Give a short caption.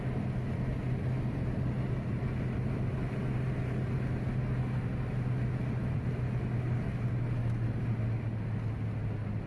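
A car driving along a road: steady engine and road noise.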